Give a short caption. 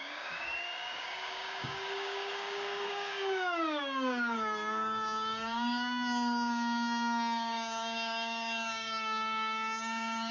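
Katsu compact trim router switched on after a few clicks, spinning up to a steady whine.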